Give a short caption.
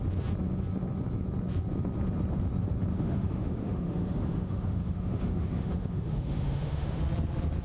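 Multirotor drone's electric motors and propellers buzzing steadily, heard close up from the drone itself, their pitch shifting a little now and then as it manoeuvres, with wind rushing over the microphone.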